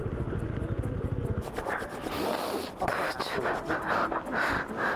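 Motorcycle engine running at idle with a fast low pulsing. About two seconds in the pulsing gives way to loud, uneven rustling and scraping noise.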